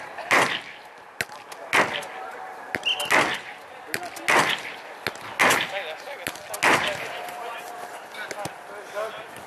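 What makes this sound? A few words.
football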